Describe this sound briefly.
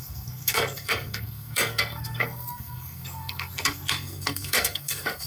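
Scattered light clicks and knocks of a riding mower's plastic engine shroud being handled and pressed into place over the engine, over a faint steady low hum.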